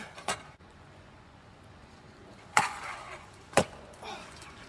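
MGP VX7 stunt scooter clacking down on asphalt during a trick: a small knock about half a second in, then two loud sharp impacts of deck and wheels about a second apart, with a rough rolling sound between them.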